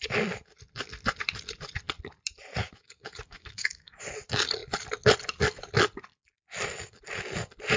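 Close-miked slurping and chewing of ramyeon noodles: several long slurps with wet chewing between them, and a brief pause before a last long slurp near the end.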